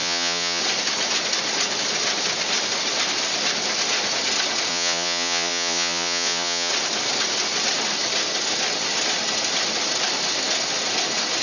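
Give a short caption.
Narrow-gauge steam locomotive running along the line, heard from inside its cab: a steady, loud, even din of the moving engine and train.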